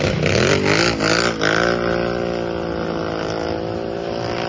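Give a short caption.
A vehicle engine revs up and down a few times.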